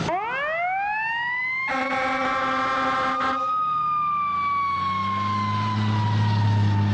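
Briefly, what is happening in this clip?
Pierce fire engine's diesel running.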